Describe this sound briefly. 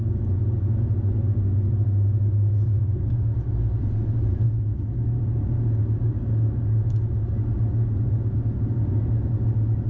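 Steady low rumble of a car driving at about 40 mph, heard from inside the cabin: road and engine drone.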